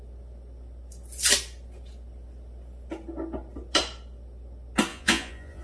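Paper ice cream capsule being handled and slid into the holder of a capsule soft-serve machine: a brief rustle of the cup, then a few light knocks and two sharp clicks as it is seated under the press.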